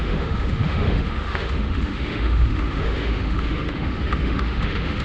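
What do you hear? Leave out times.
Mountain bike tyres rolling and crackling steadily over a dry dirt-and-gravel trail, with wind rumbling on the camera's microphone.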